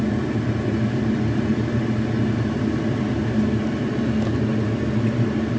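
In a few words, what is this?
spatula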